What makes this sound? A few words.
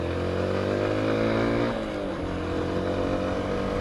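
motorcycle engine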